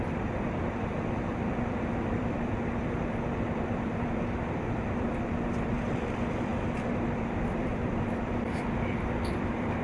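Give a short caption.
Steady heavy-vehicle engine noise on the street.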